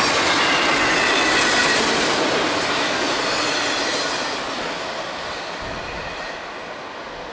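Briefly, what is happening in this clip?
Long CSX intermodal freight train's empty well cars and flatcars rolling past, wheels clattering over rail joints with some faint wheel squeal.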